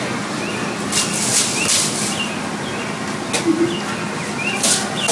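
A few sharp knocks or clicks, one about one and a half seconds in and three in quick succession near the end, over a faint quiet background.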